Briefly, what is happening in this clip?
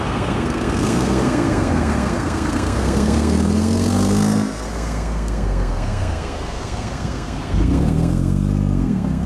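Road traffic: several motor vehicles drive past close by, one after another. There are steady engine and tyre noise and sweeping passes.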